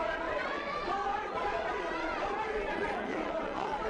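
Loud crowd of spectators shouting and yelling over one another, many voices at once, around a close arm-wrestling match.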